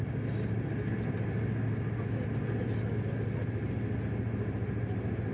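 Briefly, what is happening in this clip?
Steady low rumble of a passenger train running at about 150 km/h, heard from inside the carriage.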